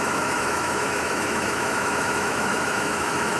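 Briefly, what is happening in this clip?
BMW E46 318i M43 1.9-litre four-cylinder engine idling rough, the sign of the intermittent rough-idle fault the owner has not traced.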